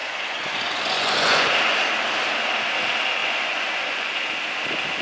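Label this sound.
tractor engine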